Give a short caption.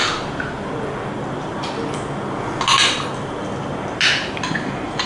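Metal spoon scooping thick olive pâté from a glass jar, clinking and scraping against the glass.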